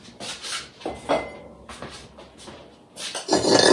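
Glazed ceramic mugs being picked up off kiln stilts and the kiln shelf: light scrapes and knocks, then a loud clatter of ceramic clinking near the end.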